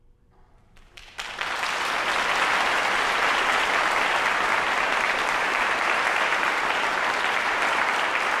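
Audience applause that breaks out suddenly about a second in and holds steady, after a faint held piano note fades out at the end of a tenor aria.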